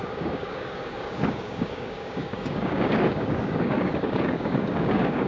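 Wind buffeting the microphone over a steady low rumble, with a few short thumps and the buffeting getting louder about halfway through.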